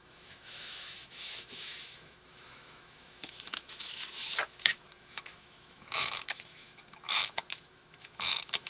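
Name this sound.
tape runner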